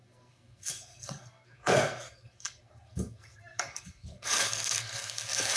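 Meat cleaver chopping raw meat on a wooden cutting board: several separate chops, the loudest about one and a half seconds in. From about four seconds in, a plastic bag rustles and crinkles.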